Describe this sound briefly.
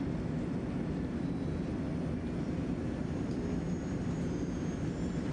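Cabin noise inside a Boeing 787-10 taxiing: a steady low rumble and hum from the engines at taxi power and the cabin air, with faint thin high whines above it.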